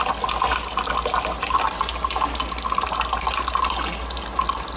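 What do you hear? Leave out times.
Liquid trickling and dripping steadily, with many small drips.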